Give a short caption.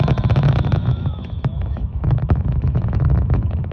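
Aerial fireworks display: a dense run of sharp cracks and pops over a continuous low rumble of bursting shells.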